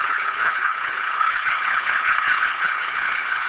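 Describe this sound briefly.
Onboard sound of a Sodi RT8 rental kart's 390cc single-cylinder four-stroke engine running hard at racing speed, with rattle and wind noise on the kart-mounted camera; steady throughout, swelling slightly on the straight.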